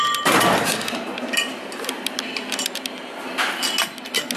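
Steel weight stack of a cable machine clinking as the selector pin is pulled out and moved to a lighter plate for a drop set. A ringing metal clink at the start, a louder clatter just after it, then single clicks about one and a half seconds in and again near the end.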